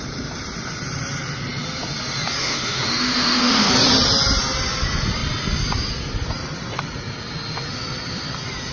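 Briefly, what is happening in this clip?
K3 E99 toy quadcopter drone flying.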